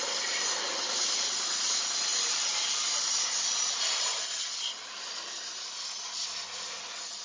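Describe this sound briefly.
A high-pressure water jet spraying against a Kubota RT120 walking tractor's engine and mud-caked cage wheels: a loud, steady hiss of spray, with a low machine hum underneath.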